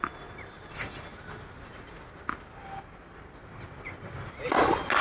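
Tennis ball impacts on a hard court: two sharp pops about half a second apart, a little over two-thirds of the way through, from a racket striking the ball and the ball bouncing. Fainter ball taps come earlier.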